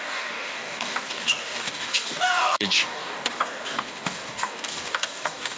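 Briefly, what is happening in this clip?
Table tennis rallies: quick, sharp clicks of the ball off rackets and table, with several short squeaks of players' shoes on the court floor over a crowd background.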